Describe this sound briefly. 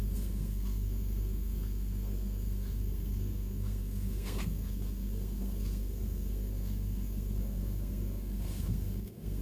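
Steady low hum of room noise, with a few faint light taps scattered through it as a paintbrush dabs on a plastic paint palette and a glass bottle.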